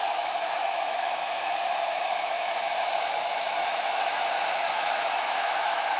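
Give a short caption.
Hair dryer blowing steadily: an even rush of air with a constant mid-pitched hum.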